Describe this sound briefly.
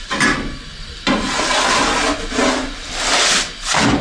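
A long thin wooden rolling pin rolling and rubbing over thin flatbread dough on a round wooden board, with frequent irregular wooden knocks and clacks.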